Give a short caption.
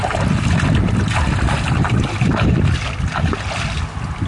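Hands splashing and sloshing through shallow muddy water while catching fish by hand, with uneven splashes and water stirring.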